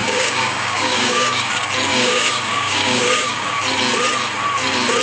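Milux MFM-3615 Thritop stand mixer running with an empty stainless-steel bowl, its beater's scraper blades rubbing the bowl wall. The result is a loud whirring with a squeal that wavers up and down in a steady repeating cycle, caused by friction of the scrapers on the dry, empty bowl.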